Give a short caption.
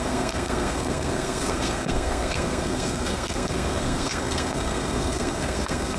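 Trading card being slid by hand into a plastic card sleeve for double-sleeving: faint, scattered small clicks and scrapes.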